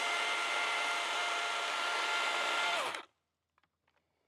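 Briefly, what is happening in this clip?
Circular saw cutting through a wooden post.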